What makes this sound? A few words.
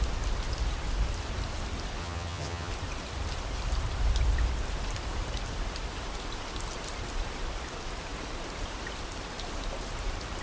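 rain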